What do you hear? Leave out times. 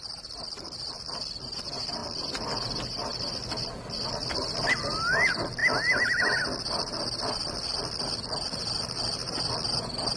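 Steady high-pitched chorus of crickets with a few short rising bird chirps.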